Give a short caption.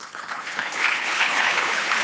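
Large audience applauding.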